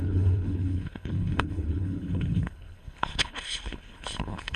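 Passenger boat's engine droning steadily, cutting out abruptly about two-thirds of the way through. After that come uneven gusts of wind and water noise.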